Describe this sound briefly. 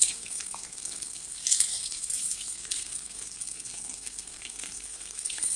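Sardines in sauce simmering and sizzling in a frying pan: a steady hiss with scattered pops and crackles.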